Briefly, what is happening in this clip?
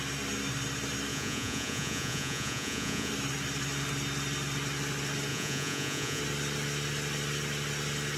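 Countertop blender crushing ice cubes. A few light clicks come first as the lid is fitted.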